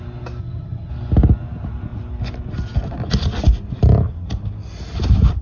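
Fingers pressing and rubbing MadMattr modeling dough into a plastic burger-patty mold, scraping, with several dull knocks as the mold is pushed against the table.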